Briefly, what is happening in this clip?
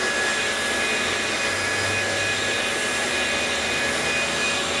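Corded electric leaf blower running steadily, blowing rainwater off wet asphalt: a constant rush of air with a steady motor whine of several fixed pitches over it.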